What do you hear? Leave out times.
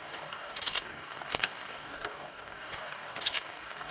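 Homemade wooden-stick drawing machine driven by a small electric motor: a steady faint motor hum under light clicking and rattling of the stick linkage.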